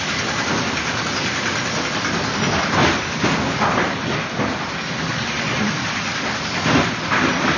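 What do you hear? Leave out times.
Sawmill automatic stick system running: chain-and-sprocket conveyors rattling and wooden stacking sticks clattering as they feed, a dense steady clatter broken by irregular knocks.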